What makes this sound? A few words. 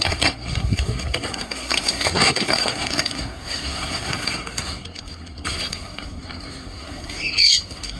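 hamster box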